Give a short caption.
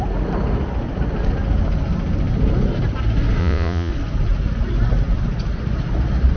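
Busy city street ambience.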